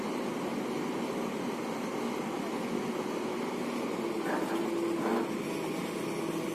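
Excavator's diesel engine running steadily.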